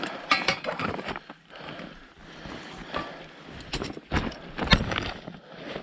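Footsteps crunching on snow-covered lake ice, an irregular series of short crunches, with carried gear rattling lightly.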